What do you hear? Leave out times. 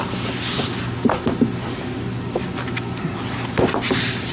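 Pages of a large book handled and turned.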